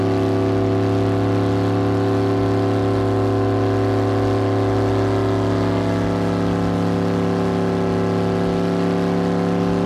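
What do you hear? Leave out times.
Ford mud truck's engine running at a steady, unchanging pitch as the truck crawls through deep mud on huge tires.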